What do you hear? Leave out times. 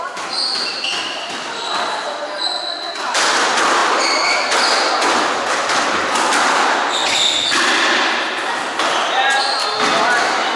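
Squash rally.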